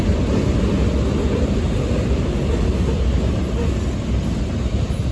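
Freight train's covered hopper cars rolling past on the rails: a steady low rumble of wheels on track.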